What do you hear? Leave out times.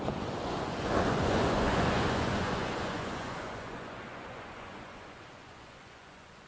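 Ocean waves breaking on a shore.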